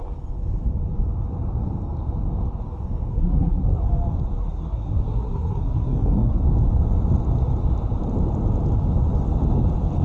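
Wind noise buffeting a GoPro's microphone as a BMX bike rolls along a wet asphalt road, with tyre noise from the road beneath it. It grows louder about three and a half seconds in.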